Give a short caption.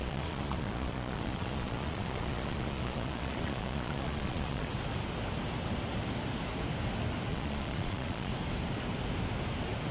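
Steady rush of river water pouring over a low rock ledge and running through the pool, an even noise that doesn't change.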